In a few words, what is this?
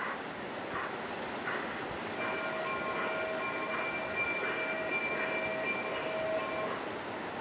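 model train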